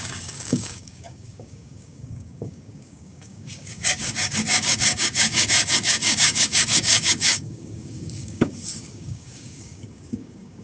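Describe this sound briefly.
Folding pruning saw cutting into a green wooden pole in quick, even strokes, cutting a notch. There are three bouts of sawing.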